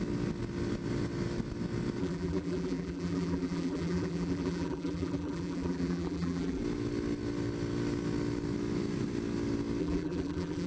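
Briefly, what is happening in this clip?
Kawasaki KLX250SF's single-cylinder engine through a Muzzy aftermarket exhaust, running steadily at highway cruising speed.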